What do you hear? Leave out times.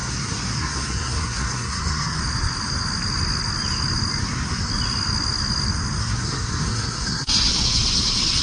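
Insect chorus.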